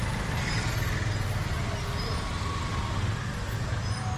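Busy market street ambience: steady traffic noise with faint voices of passers-by.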